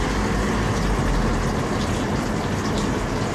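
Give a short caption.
Steady rushing of running tap water mixed with road traffic at a roundabout.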